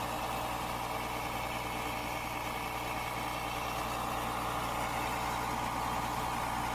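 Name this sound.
tractor engine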